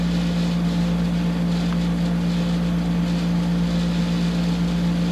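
A steady low hum with a faint hiss, unchanging throughout: the room's background noise.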